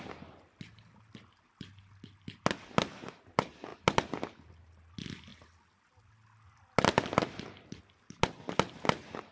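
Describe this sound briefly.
Aerial fireworks bursting: quick clusters of sharp bangs one after another.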